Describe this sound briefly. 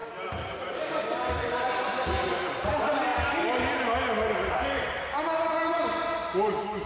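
A basketball bouncing on a wooden gym floor, with players' voices calling out and shouting across a large hall.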